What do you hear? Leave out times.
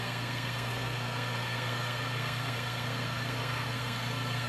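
Harbor Freight mini wood lathe switched on with a click.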